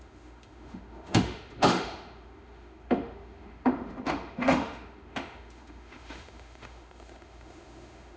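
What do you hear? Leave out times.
A 2019 Ford Mustang Bullitt's hood being opened: a sharp click as the latch releases.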